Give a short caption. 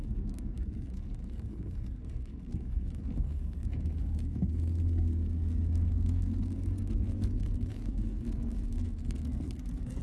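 Road and engine noise of a car driving on a wet road, heard from inside the cabin.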